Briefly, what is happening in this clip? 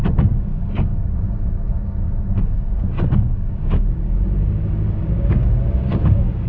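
Car driving on wet streets, heard from inside the cabin: a steady low road-and-engine rumble with scattered sharp clicks and knocks.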